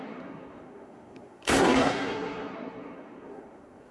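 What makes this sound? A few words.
revolver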